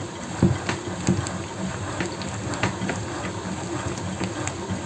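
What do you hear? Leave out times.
Hand-cranked cast-iron meat grinder being turned, its screw crushing chunks of chocolate.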